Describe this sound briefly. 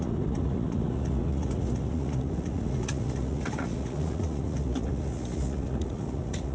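Car cabin noise while driving on a city street: a steady low road-and-engine rumble heard from inside a 2000 Toyota Avalon, with a few faint clicks here and there.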